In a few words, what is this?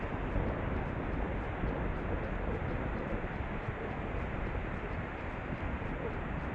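surf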